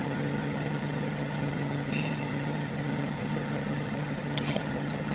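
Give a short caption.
Hampton Bay Callaway II ceiling fan running on medium speed: a steady low motor hum with an even whoosh, and a couple of faint clicks.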